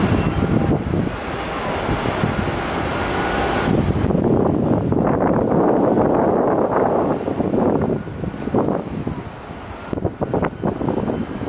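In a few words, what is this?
wind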